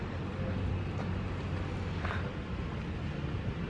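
Steady low rumble of street traffic, an engine-like hum with wind noise on the microphone.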